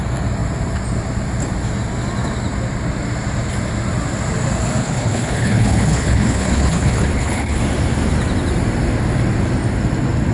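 Cars driving past on a street, a steady low rumble of engines and tyres that swells about six seconds in as a car passes close.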